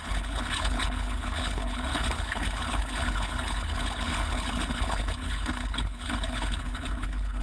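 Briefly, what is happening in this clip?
Mitsubishi Lancer Evolution IX rally car's turbocharged four-cylinder engine running hard, heard inside the cabin, mixed with loud tyre and gravel road noise as the car drives a dirt stage at speed. The sound is a dense, steady, deep roar throughout.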